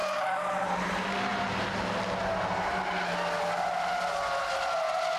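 Racing sedans' engines running hard, with tyres squealing through a corner; the squeal wavers up and down in pitch.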